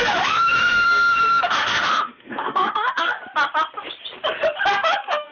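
A loud, high, held scream cuts off suddenly a little over one and a half seconds in. Choppy shouting voices follow, with short quiet gaps.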